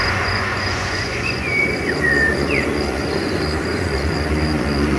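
A cricket chirping in a steady run of short, high chirps, about three a second. A short bird call comes about one and a half seconds in, and a low hum strengthens near the end.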